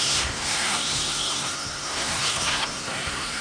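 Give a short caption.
High-pressure water spray hissing against washing-machine parts as they are rinsed clean.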